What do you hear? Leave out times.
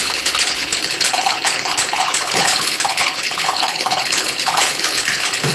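Many marbles rolling down wooden marble-run chutes, clicking and clattering against the wood and each other and spilling into plastic toy dump truck beds.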